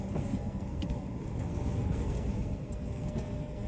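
Car engine and road noise heard inside the cabin while driving: a steady low rumble with a few faint ticks.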